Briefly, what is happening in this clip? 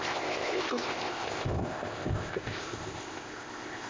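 Shallow creek running over rocks.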